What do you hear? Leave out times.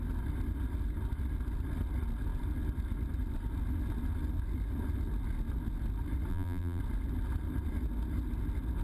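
Steady low rumble of wind buffeting a GoPro camera's microphone on a moving bicycle.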